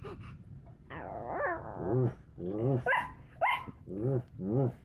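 A person imitating a big dog: a drawn-out growl, then a string of about six short barks.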